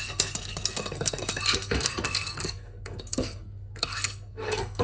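A kitchen utensil stirring and scraping thick, just-thickened pastry cream in a saucepan, with rapid strokes against the pan that thin out to slower scrapes and a few knocks about two-thirds of the way in.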